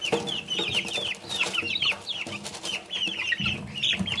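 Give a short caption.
A brood of young bantam chickens peeping without a break: many short, high, downward-sliding peeps overlap. Faint scratching and pecking rustles in wood shavings underneath.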